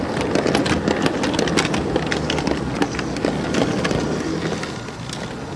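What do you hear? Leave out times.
Full-size Setesdalsbanen heritage train passing.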